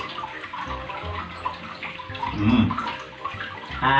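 Running water trickling steadily, with a brief low pitched vocal sound about two and a half seconds in.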